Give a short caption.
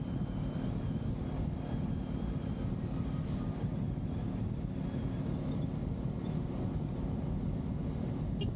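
Yamaha R15 V3 single-cylinder motorcycle cruising at road speed: steady wind rush on the rider's microphone over the running engine.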